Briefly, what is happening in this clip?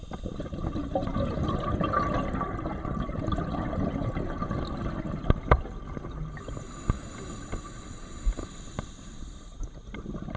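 Scuba diver breathing through a regulator underwater.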